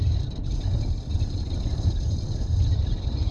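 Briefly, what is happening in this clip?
Road and engine noise inside a car at motorway speed: a steady low rumble with a hiss above it.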